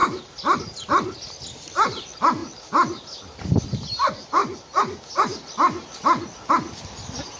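German Shepherd dog panting hard, short voiced breaths a little over two a second, each dropping in pitch; the panting stops about a second before the end.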